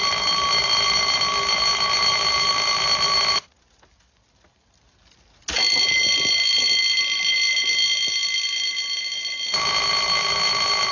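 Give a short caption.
Electric sprinkler alarm bell ringing continuously, set off by the water-flow switch as the sidewall sprinkler head opens and water flows.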